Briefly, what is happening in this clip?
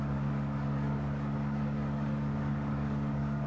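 Race car engine heard from inside the cockpit, cruising at steady low revs.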